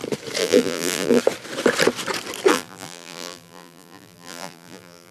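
Paper sample card being torn open and crinkled by hand: a run of sharp tearing and crackling for about three seconds, then a few faint rustles.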